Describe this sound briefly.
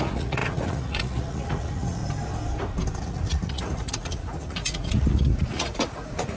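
Irregular sharp knocks and taps.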